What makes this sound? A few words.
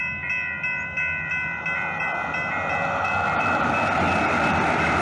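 crossing bell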